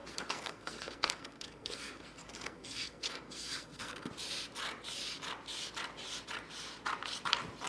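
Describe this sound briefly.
Scissors cutting out a paper blouse pattern: runs of quick snips with a few short pauses.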